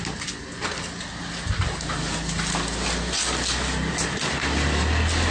Via Montegrappa, Levice CN, Italia - Baia Blanca Reloaded
Audio recording inside former Bay Blanca nightclub now disused: late afternoon, winter, fog, light rain. Walking inside, staying for a while, walking back out, on the main road.